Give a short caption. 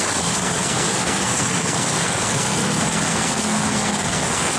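Heavy rain falling steadily, an even, dense hiss.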